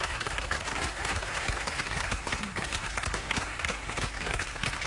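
A crowd applauding, many hands clapping at once.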